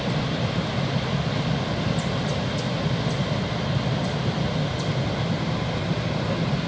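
Steady rushing of water released through Kinzua Dam, a constant low noise that never changes, with a few faint high ticks between one and a half and four and a half seconds in.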